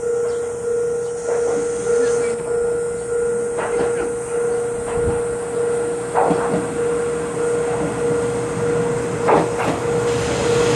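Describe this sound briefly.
Heisei Chikuho Railway diesel railcar No. 408 approaching and pulling into the station.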